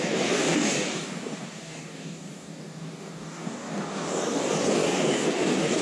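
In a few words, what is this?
waves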